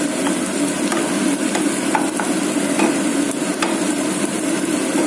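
Sliced onions and green chillies sizzling in oil in a non-stick wok, stirred with a wooden spatula that knocks and scrapes against the pan in short irregular clicks.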